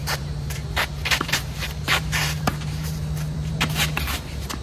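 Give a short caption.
Tennis rally on a green clay court: sharp racket-on-ball strikes trading back and forth, with shoes scuffing and sliding on the gritty clay between shots.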